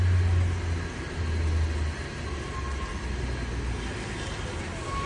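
Low engine rumble of road traffic, loudest in the first two seconds, over a steady sizzle of onion bhaji batter frying in a wide kadhai of hot oil.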